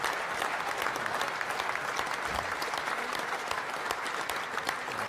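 Conference audience applauding a speech: steady applause from a large hall audience, dense claps with some standing out sharply.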